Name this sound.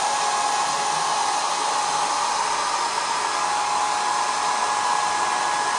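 hair dryer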